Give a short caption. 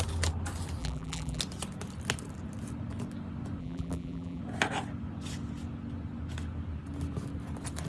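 Hands handling a paper planner, a wooden rubber stamp and plastic ink pad cases: light paper rustling and a few short taps and clicks, over a steady low hum.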